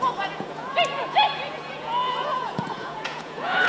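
Live match sound at a women's football game: scattered shouts and calls from players and a small crowd, then a swell of cheering near the end as a goal goes in.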